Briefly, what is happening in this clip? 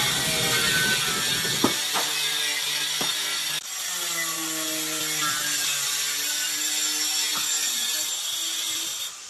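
A rubber mallet rapidly tapping a ceramic plank tile to bed it into the mortar.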